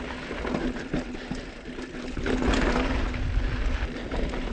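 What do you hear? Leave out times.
Mountain bike riding fast down a dirt singletrack.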